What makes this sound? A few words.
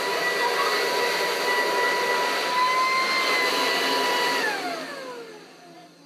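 leaf blower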